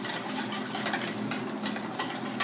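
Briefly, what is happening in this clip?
Wire balloon whisk beating a thick mixture in a stainless-steel bowl.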